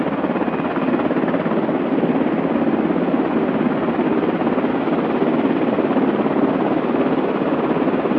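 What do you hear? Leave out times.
AH-64 Apache helicopters running on the ground, heard from a distance as a steady rushing noise from their twin turboshaft engines.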